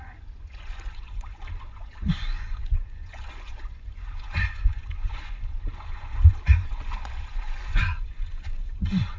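Muddy pothole water splashing and sloshing as a person moves through it with a backpack floating alongside: irregular splashes every second or two, with dull low thumps.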